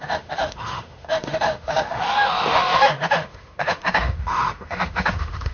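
A small flock of Chinese geese honking: many short calls, repeated and overlapping, densest and loudest from about one and a half to two and a half seconds in.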